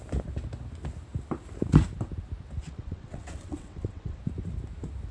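Light, irregular pattering and knocks from a black-and-white kitten moving about on tatami mats, with one louder thump about one and a half seconds in.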